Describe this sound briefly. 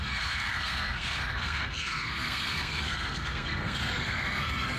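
A large flock of parakeets in a tree, screeching and chattering all together in a steady, unbroken din.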